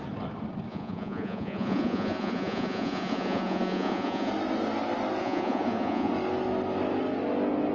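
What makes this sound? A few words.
race car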